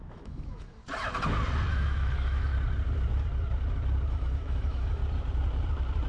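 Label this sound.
motorcycle engine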